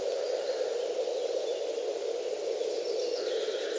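Outdoor nature ambience: a steady, even noise with faint, scattered bird chirps above it.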